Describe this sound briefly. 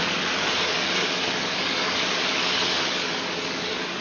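Steady wash of waves and wind over the water.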